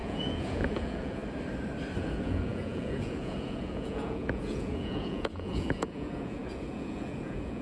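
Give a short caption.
Inside an R160 subway car running along the track: a steady rumble of wheels and running gear.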